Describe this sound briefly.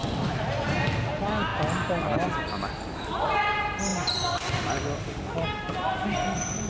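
A basketball game on a hardwood court in a large sports hall: the ball bouncing as it is dribbled, short high squeaks, and players' voices calling out.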